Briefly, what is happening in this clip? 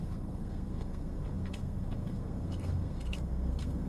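Chewing a mouthful of fried chicken burger, with small mouth clicks, over the steady low hum of a car cabin with the engine running.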